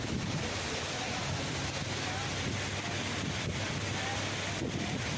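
Heavy rain pouring down onto water, a dense steady hiss, with wind rumbling on the microphone underneath.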